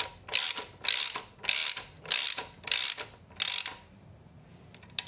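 Hand socket ratchet clicking in short back-and-forth strokes, about seven bursts a little over half a second apart, as it turns the 17 mm screws of a valve spring compressor tool down to seat the engine's valves. There is a pause about three and a half seconds in, then a faster run of clicks near the end.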